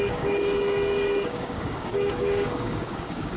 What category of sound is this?
Sound effects > Vehicles